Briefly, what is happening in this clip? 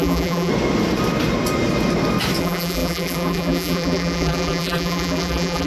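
Steady mechanical running noise with a thin, even whine.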